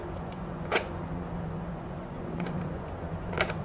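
Light clicks of chrome knurled control knobs being pushed back onto a Telecaster's potentiometer shafts, the sharpest about a second in and a few more near the end, over a steady low hum.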